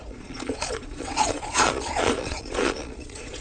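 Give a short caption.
Humidifier frost being bitten and chewed close to the microphone: a dense, steady run of crisp crunches with a few louder bites scattered through.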